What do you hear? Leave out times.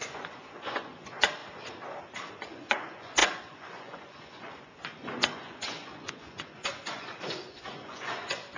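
Chess pieces being set down and slid on a board and a chess clock's buttons being pressed in quick blitz play.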